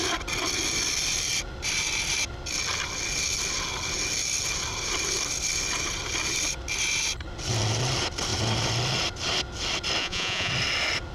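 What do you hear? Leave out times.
Carbide turning tool cutting a spinning maple burl bowl on a wood lathe: a steady, hissing scrape of shavings coming off.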